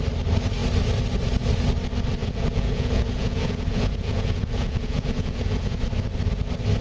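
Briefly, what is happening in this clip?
John Deere combine harvesting corn, heard from inside the cab: the engine and machinery running with a steady, unbroken drone.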